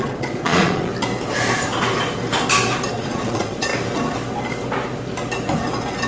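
Wire whisk beating a thin liquid mixture in a glass bowl, its wires ticking and clinking quickly against the glass. Two louder clinks come about a second and a half and two and a half seconds in.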